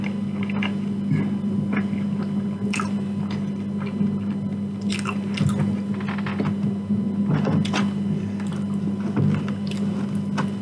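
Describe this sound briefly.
Close-miked chewing and biting of sauce-covered chips, with many small wet mouth clicks and smacks. A steady low hum runs underneath.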